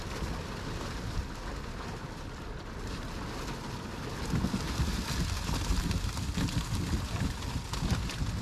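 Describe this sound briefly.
Wind on the microphone and water lapping as a cast net is hauled in hand over hand.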